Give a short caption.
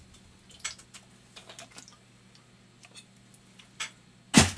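Irregular clicks and taps of typing on a computer keyboard.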